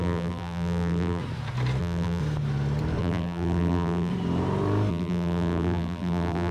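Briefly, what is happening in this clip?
Off-road 4x4 jeep's engine revved hard over and over at full throttle as it churns through deep mud.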